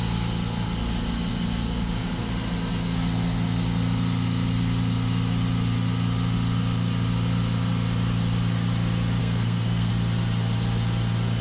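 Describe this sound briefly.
CNC milling machine spindle and end mill cutting Hastelloy X superalloy under flood coolant: full-depth peripheral milling at light radial engagement. There is a steady machine hum with a high whine.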